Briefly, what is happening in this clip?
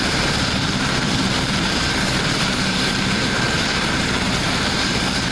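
AgustaWestland HH-101A Caesar, a three-engined military helicopter, running steadily on the ground with its main rotor turning. The noise stays constant throughout, with a faint unchanging whine.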